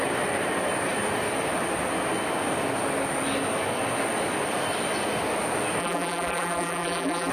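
Neway NW AR5 75 automatic right-angle milling head on a CNC milling machine, side-milling a metal workpiece: a steady, even cutting noise with a constant high whine.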